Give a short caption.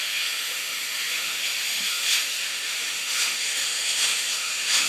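Unrebuilt Bulleid Battle of Britain class steam locomotive 34070 Manston running light engine, with a steady hiss of steam.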